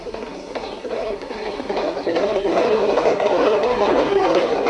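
Hooves of several horses galloping on a dirt track, a fast, dense clatter that grows steadily louder as the riders approach.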